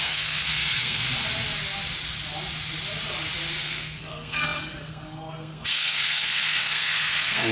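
Loud steady hiss with a low hum beneath it; the hiss fades out about four seconds in and comes back suddenly about two seconds later.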